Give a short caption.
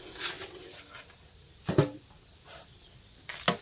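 Handling knocks as a cane proofing basket of sourdough is turned out onto a baking-paper-lined metal pizza peel on a wooden table.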